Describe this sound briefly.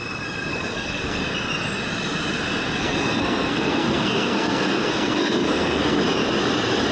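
New York City subway train running past the platform.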